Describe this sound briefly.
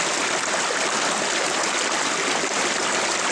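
Shallow creek water rushing and rippling over a stony bed, a steady unbroken sound with no pauses or separate events.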